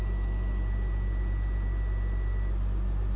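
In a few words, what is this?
truck engine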